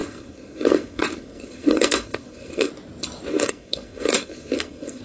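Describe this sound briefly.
Close-up crunching and chewing of fired clay pot pieces coated in paste.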